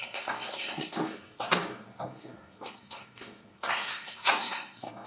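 Backgammon checkers being slid and set down on the board: a run of scraping shuffles and short clicks. The loudest sharp click comes a little under two seconds in.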